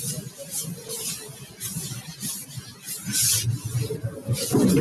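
Chalkboard being wiped clean with a duster: faint, repeated scratchy swishing strokes. A louder knock comes near the end.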